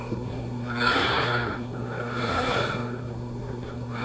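A person breathing audibly through the nose, three slow, soft breaths about a second long each.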